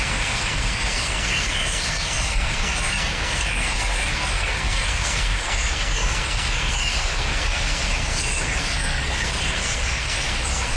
countless number of birds chirping in rushes around the pond right before sunset. (roland r-07)
wielkopolskie, Polska, 30 August 2019, 19:51